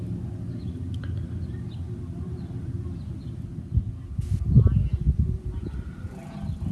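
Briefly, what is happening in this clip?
Outdoor garden ambience: a steady low hum with faint, sparse bird chirps.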